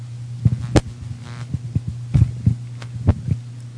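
Steady low electrical hum from the sound system, broken by about five short knocks and thumps of a microphone being handled, the loudest about a second in.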